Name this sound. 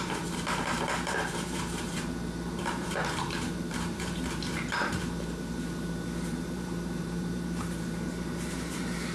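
clinking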